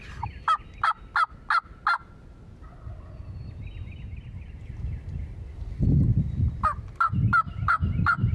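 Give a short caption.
Wild turkey yelping: four series of sharp, evenly spaced yelps, four to eight notes each, with fainter gobbles rattling in between.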